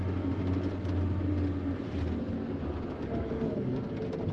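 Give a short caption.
Off-road dump truck engine running from inside the cab while the bed is tipped to dump a load of logs, its pitch stepping up and down as it is revved under the hoist's load.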